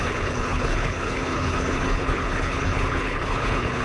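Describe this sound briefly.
Triumph Speed Triple's three-cylinder engine running while riding at a steady cruise, under a steady rush of wind and road noise, the engine note rising slightly a couple of times.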